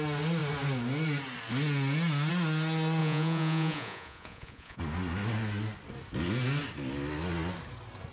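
Dirt bike engine revving hard under throttle on a steep climb, its pitch rising and falling as the throttle is worked for about four seconds, then two shorter bursts of throttle after a brief dip.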